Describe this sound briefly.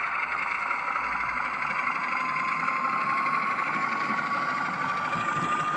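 Sound decoder in an H0-scale model of the ČSD T477 diesel locomotive playing diesel engine sound through the model's small speaker, with a thin whine rising slowly in pitch.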